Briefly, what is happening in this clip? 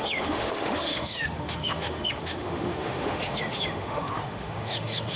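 Common mynas calling as they fight: harsh calls in fast runs of about nine evenly spaced notes, with scattered squawks between them.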